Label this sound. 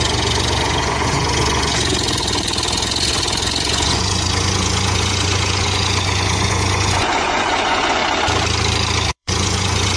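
tractor engine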